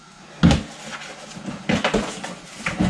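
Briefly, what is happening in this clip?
A blue plastic storage tub knocking and clunking as it is handled over a fabric worm bin while worm castings are emptied from it. The knocks are short and irregular, with quiet gaps between them.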